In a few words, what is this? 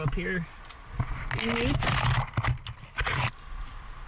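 rustling leaves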